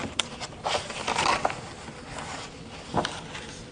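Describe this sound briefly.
Pages of a book being leafed through and turned: a few short paper rustles and soft clicks, with pauses between them.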